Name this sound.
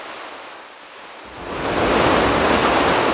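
ocean waves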